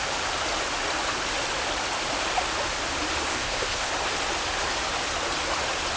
R. Principal, Portugal - Agroal fluvial beach soundscape
Small creek, water running, birds, nature soundscape. Recorded with a pair of DIY primo 172 capsules in a AB stereo configuration into a SD mixpre6.